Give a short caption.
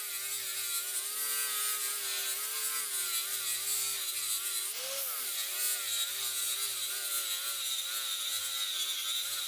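Angle grinder with a sanding disc grinding and polishing the rusty steel head of an antique axe. The motor whine wavers in pitch as the load changes, over a steady grinding hiss.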